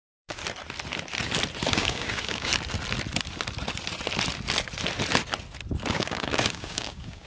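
Paper bag crinkling and rustling right up against the microphone as it is handled, a dense run of crackles that starts about half a second in.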